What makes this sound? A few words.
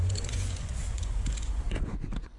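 spray can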